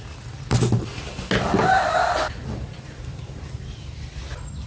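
A sharp click, then a chicken calling once in the background: a short pitched call lasting about a second.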